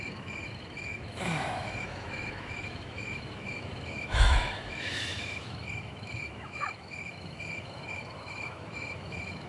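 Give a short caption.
Crickets chirping, a steady evenly pulsing high chirp under the night ambience.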